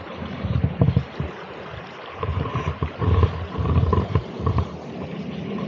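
Wind buffeting the camera's microphone outdoors, an uneven low rumble that surges and eases in gusts.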